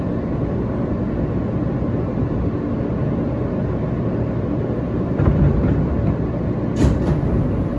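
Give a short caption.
R160A subway car running between stations, heard on board: a steady rumble of wheels on rail.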